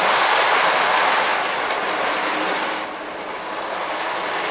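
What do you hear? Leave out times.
Model railway locomotive, a GWR City class, running along the track hauling express coaches: a continuous rattling rush of motor and wheels on rail.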